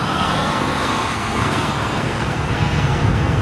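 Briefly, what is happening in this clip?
Performance car engines revving hard and accelerating away.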